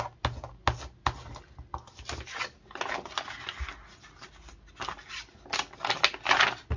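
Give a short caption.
Paper being rubbed and handled on a work table.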